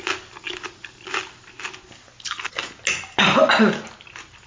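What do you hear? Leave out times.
Close-miked chewing and biting of food, with some crunchy bites.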